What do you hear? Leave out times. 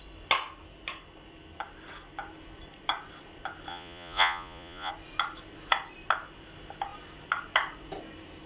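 Textured vegetable protein sizzling as it fries in a pan.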